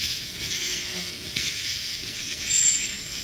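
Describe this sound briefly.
Steady, softly pulsing chorus of forest insects.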